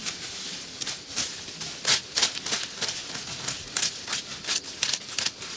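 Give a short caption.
Irregular crackling and clicking of dry fallen leaves and twigs being handled and cleared from the ground by hand.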